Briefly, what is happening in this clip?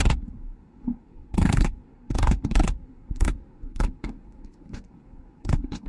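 Hammer blows on a wood chisel chopping a mortise into a fir table leg: a few hard strikes and many lighter taps, spaced apart.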